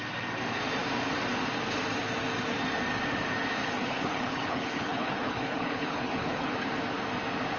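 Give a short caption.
Concrete mixer truck's engine running steadily while it discharges concrete.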